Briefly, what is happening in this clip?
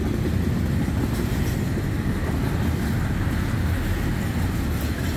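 A GE ET44AC locomotive's air horn sounds several blasts as the train approaches and passes.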